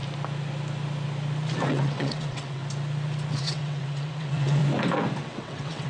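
2017 Toyota Tacoma TRD Pro's 3.5-litre V6 running low and steady as the truck crawls over rocks in a creek bed. Scraping and knocking from the tyres working over the rocks comes about one and a half seconds in and again, loudest, about four and a half seconds in.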